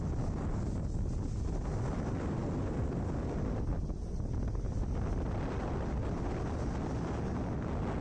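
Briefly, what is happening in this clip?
Steady wind rush buffeting the microphone of a camera moving fast down a ski slope, mixed with the hiss of gliding over packed snow.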